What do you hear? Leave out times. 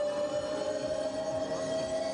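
Electric drive of a fairground ride whining, climbing slowly and evenly in pitch the whole time as it speeds up.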